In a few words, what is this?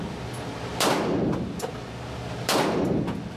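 pistol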